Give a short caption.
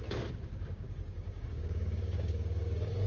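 Polaris Ranger utility vehicle's engine running under way, its speed rising and falling repeatedly, with rushing driving noise.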